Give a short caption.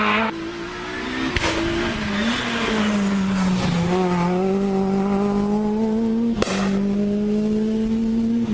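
Renault Clio R3 rally cars' two-litre four-cylinder engines driven hard on a stage, the revs climbing and dropping again and again through gear changes.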